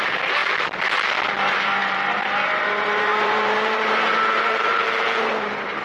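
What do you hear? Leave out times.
Renault Clio rally car's engine heard from inside the cabin, held at high revs and climbing slowly under full throttle along a gravel stage, with gravel crackling against the car.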